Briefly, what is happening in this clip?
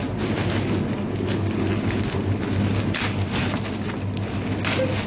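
Shiny red metallic gift wrap and silver foil crinkling and crumpling as a present is unwrapped by hand.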